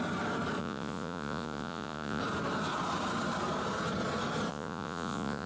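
Propane roofing torch burning, a steady rushing noise without a break, used to heat torch-down modified bitumen membrane.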